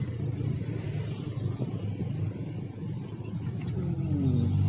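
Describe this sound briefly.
A vehicle engine running steadily close by, with road traffic passing.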